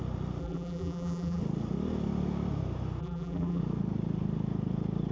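Motorcycle engine running steadily while being ridden through traffic, with road and air noise; the engine note wavers a little in the first half and holds steady over the last couple of seconds.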